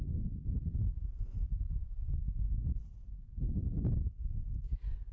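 Wind buffeting the microphone outdoors: a loud low rumble that rises and falls in gusts, dipping briefly at the start and again a little past halfway.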